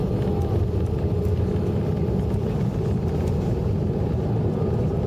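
Cabin noise of an Airbus A319 on its landing rollout down the runway: a loud, steady rumble of engines, airflow and wheels, with no change in pitch.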